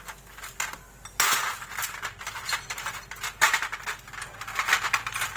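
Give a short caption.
Metal motorcycle clutch parts clinking and rattling against each other and a metal tray as they are picked up and handled.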